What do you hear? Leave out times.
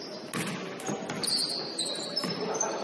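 Basketball play on a gym court: the ball bouncing in a string of sharp thuds.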